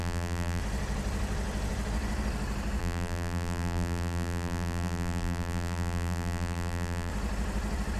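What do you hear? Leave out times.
Sport motorcycle engine running at idle and low revs, with a steady noise haze over the microphone.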